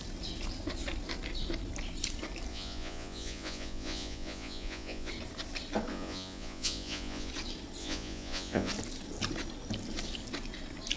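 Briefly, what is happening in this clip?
A person chewing and biting a mouthful of beef innards and rice eaten by hand, with wet mouth clicks and smacks at irregular intervals.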